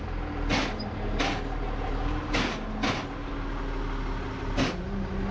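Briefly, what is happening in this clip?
Tow truck engine idling steadily, with a series of sharp, irregular metallic clanks and knocks over it.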